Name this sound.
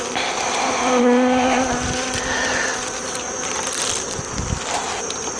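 honeybee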